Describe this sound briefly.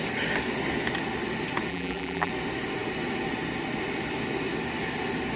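Steady background hiss like a fan running, with a few faint clicks from small parts being handled.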